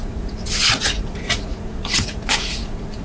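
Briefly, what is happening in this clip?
The foil wrapper of a Pokémon card booster pack being torn open and crinkled by hand, in a string of short crackly rips and rustles.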